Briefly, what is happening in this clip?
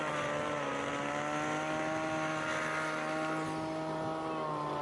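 Outdoor fog misting system running: a steady mechanical hum with several held tones, over the hiss of spraying water mist.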